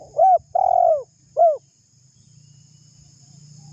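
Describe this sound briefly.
Spotted dove cooing.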